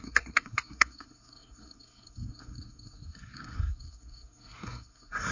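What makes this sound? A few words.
pony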